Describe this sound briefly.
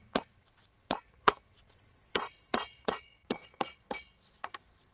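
Lemongrass stalks being struck on a wooden chopping board.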